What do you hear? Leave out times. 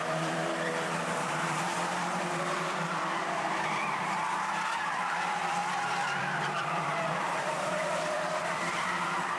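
A pack of banger stock cars racing on an oval track, several engines revving hard together with tyres skidding and squealing, the sound rising and falling without a break.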